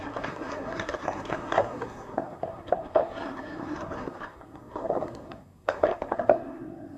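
Boar-bristle shaving brush whipping Noble Otter shaving soap into a creamy lather in a bowl: faint, irregular wet squishing with soft clicks, dying away near the end.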